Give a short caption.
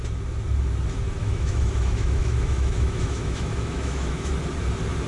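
Rooftop RV air conditioner (Coleman Mach) running: a steady low hum and rush of air through the open ceiling supply, with a few light clicks of handling.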